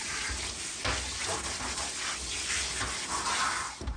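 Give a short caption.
Handheld shower sprayer running, water spraying onto a small dog's coat and the bathtub as the coat is soaked for bathing.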